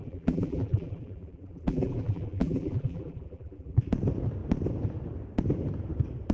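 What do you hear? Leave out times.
Absolute Fireworks 'Rolling Thunder' 150-shot 30 mm cake firing shot after shot.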